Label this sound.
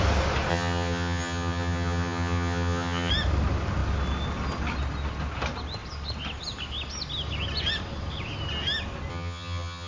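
traffic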